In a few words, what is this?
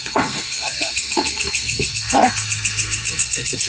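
cricket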